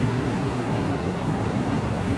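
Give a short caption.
Heavy ocean surf breaking and washing over a flat rock shelf: a continuous, loud rush of churning white water with no distinct individual crashes.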